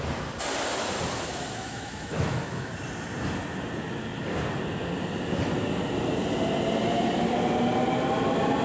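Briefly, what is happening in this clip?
A JR Central 313 series electric train pulling out of the station.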